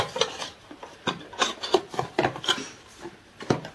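Cardboard and small product packaging being handled: scattered soft clicks, taps and rustles at an uneven pace.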